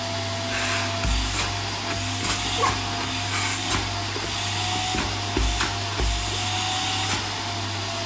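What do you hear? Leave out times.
Canister vacuum cleaner running steadily, a wavering motor whine over a constant hiss, with frequent short rustles and knocks as the hose end is moved over denim jeans and feet.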